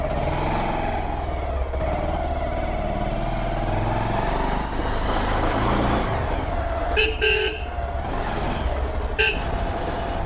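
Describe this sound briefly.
Motorcycle riding in road traffic: steady engine and road noise.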